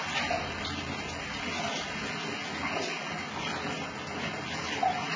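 Running water splashing steadily over a cat being washed.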